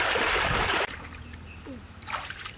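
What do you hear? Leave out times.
Shallow muddy water splashing and sloshing in short irregular bursts as a person wades and gropes through it by hand with a bamboo fish basket.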